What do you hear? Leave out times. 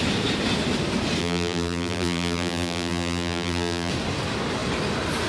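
Freight cars of a long mixed freight train rolling steadily past close by, their wheels clicking over the rail joints over a continuous rumble.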